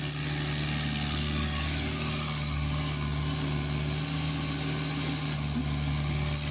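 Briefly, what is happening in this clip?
Doosan DX55 mini excavator's diesel engine running at a steady pitch while the machine digs and swings, a low, even drone.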